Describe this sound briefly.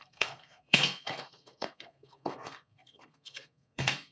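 A small cardboard box being torn open by hand.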